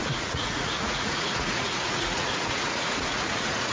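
Steady rushing of a small mountain stream: an even hiss of running water.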